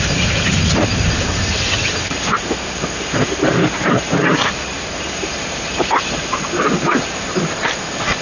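Burnt copper winding wire from a self-priming pump motor being pulled out and handled: scattered short clicks and crackles, the sharpest about a third of the way in and near the end, over a steady high hiss.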